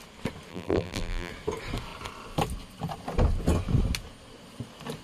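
Handling noise in the cab of a parked Maruti Gypsy: irregular clicks and knocks, with a heavier low thump about three and a half seconds in.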